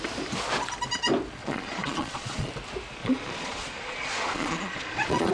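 Nigerian Dwarf goats in a kidding pen: one short, high bleat about half a second in, then a few softer sounds, as a doe cleans her just-born kid.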